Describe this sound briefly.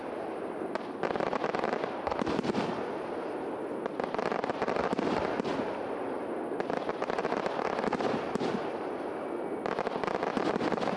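Aerial fireworks display: shells bursting with sharp bangs over a dense, continuous crackle of bursting stars.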